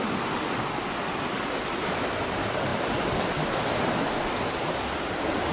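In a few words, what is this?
rushing water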